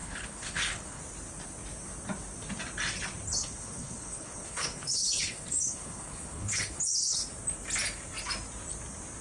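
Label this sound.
squirrel monkey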